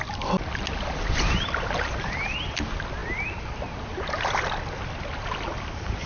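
Water splashing as a released smallmouth bass swims off at the very start, then a steady wash of river water around a wading angler. Two sharp clicks about a half and two and a half seconds in, and a few short rising chirps in between.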